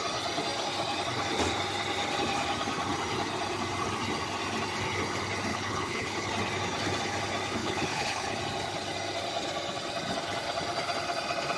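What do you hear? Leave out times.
Belt-driven piston air compressor with a 500-litre tank running with a rapid, even knocking.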